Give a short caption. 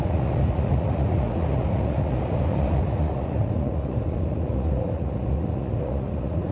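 KTX high-speed train running at speed, heard from inside the passenger cabin: a deep, steady rumble with a faint steady whine and a few light ticks.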